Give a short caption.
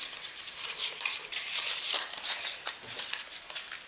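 Football trading cards being handled and stacked into a pile: faint, scattered rustles and small clicks, with some crinkling.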